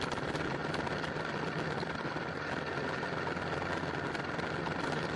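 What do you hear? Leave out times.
Go-kart engine running loud and steady while racing around the track, heard from a camera mounted on the kart, with wind rushing past.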